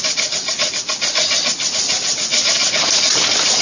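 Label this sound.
sifting screen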